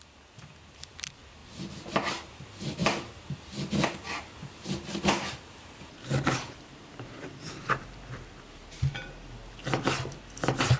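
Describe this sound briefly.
Kitchen knife chopping lemon on a plastic cutting board.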